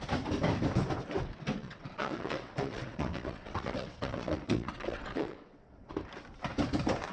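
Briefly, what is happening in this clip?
Close-up movement noise from a player walking over leaf-strewn ground: irregular footsteps and rustling of gear.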